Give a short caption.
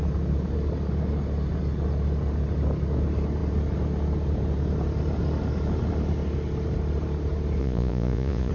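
Car driving along: a steady low engine and road rumble.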